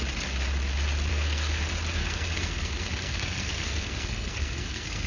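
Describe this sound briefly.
Car cabin noise while driving in the rain: a deep rumble of engine and road, with an even hiss of tyres on wet pavement and rain on the car.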